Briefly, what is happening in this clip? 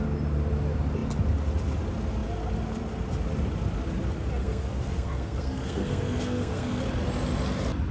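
Busy street ambience: the steady low rumble of car and taxi engines on the road, with people's voices talking nearby.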